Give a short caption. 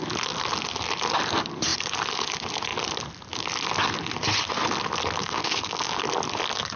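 Wooden chopsticks stirring and mixing sauced instant jjajang noodles in a paper cup, a dense run of small wet clicks and crackles.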